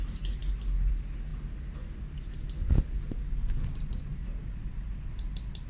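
Small birds chirping in short, high twittering bursts, four times, with one sharp knock about two and a half seconds in.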